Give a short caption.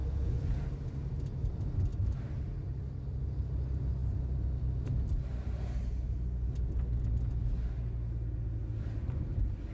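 A car's engine and road noise heard from inside the cabin while driving.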